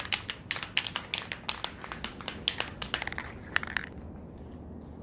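Rapid, irregular crackling and clicking that stops about three and a half seconds in, leaving a low steady hum.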